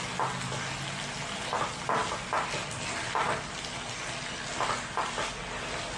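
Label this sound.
frying food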